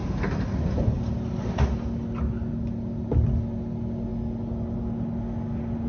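Inside a Kawasaki C151 MRT train: the carriage's equipment hums steadily, the hum growing stronger about one and a half seconds in, with a few sharp knocks about half a second, one and a half and three seconds in.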